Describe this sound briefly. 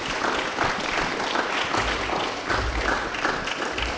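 Audience applauding.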